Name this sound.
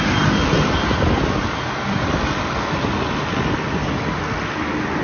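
construction machinery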